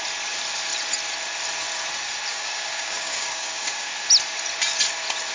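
Concrete mixer truck running, a steady whine made of several held tones. A short high chirp about two-thirds of the way through, followed by a few light clicks.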